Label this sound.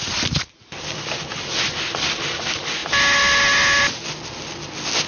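drill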